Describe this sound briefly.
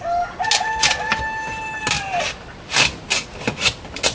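Rooster crowing.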